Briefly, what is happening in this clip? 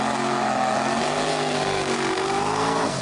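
Boosted Ford Coyote V8 in a Fox-body Mustang drag car running loudly at the line.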